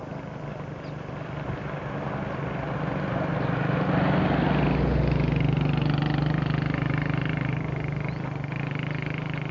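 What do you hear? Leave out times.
Steam locomotive running on the line, its steam exhaust and wheels clattering in a continuous din.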